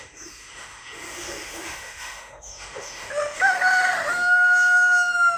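A rooster crows once, a long held call that begins about three seconds in and breaks off sharply. Small birds chirp faintly before it.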